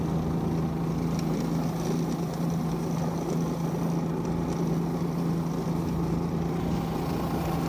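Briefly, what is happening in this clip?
The 6.5 hp single-cylinder four-stroke engine of a tracked motor-dog snow pusher running steadily under throttle as the machine pushes through deep snow. The note holds constant.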